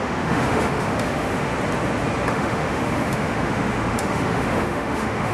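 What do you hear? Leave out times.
Steady traffic and road noise rumbling, with faint, irregular clicks of stiletto heels striking concrete.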